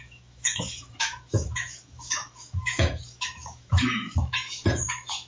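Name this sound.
hands in basin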